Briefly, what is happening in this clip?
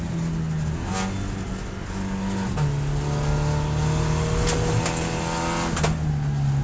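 Cabin sound of a Volkswagen Scirocco GT24 race car at speed, its turbocharged four-cylinder engine rising in pitch and dropping back at each gear change, over steady road and wind noise.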